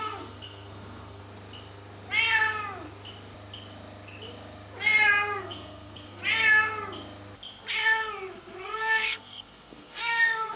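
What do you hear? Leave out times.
Tabby cat meowing repeatedly.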